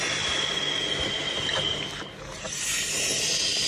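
A spicy sauce-covered cooked goat's head being pulled apart by hand, giving a hissing, tearing noise in two stretches, the second higher than the first.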